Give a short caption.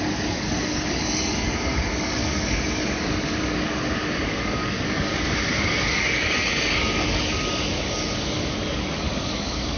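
Jet airliner engines running on the airport apron.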